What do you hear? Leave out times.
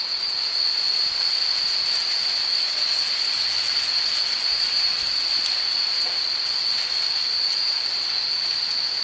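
Many hanging furin wind chimes tinkling faintly, over a steady high-pitched hiss that is the loudest thing heard.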